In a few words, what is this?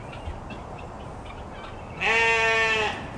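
sheep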